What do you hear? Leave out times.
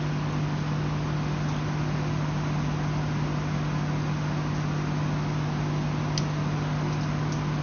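Hot air rework gun blowing steadily onto a phone circuit board, a constant fan hum, heating the solder to free the SIM card slot. A few short clicks break in now and then.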